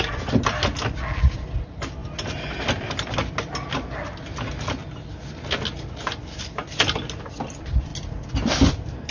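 Irregular metal clicks and knocks as a new front strut on a 2001 Ford Windstar is worked down into the steering knuckle and jacked into place, with two louder knocks near the end.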